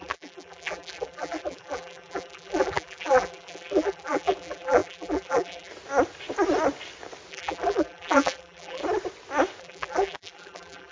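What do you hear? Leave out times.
Twelve-day-old Czechoslovakian wolfdog puppies squeaking and whimpering as they jostle to nurse.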